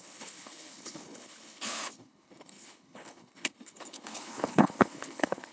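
Buttons pressed on an inkjet all-in-one printer's control panel, with a faint steady tone and a quick run of sharp clicks and knocks about four and a half seconds in, the loudest two close together.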